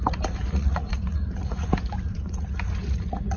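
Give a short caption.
Raw chicken pieces coated in turmeric being turned and squeezed by hand in a steel bowl: wet squelching with many small scattered clicks.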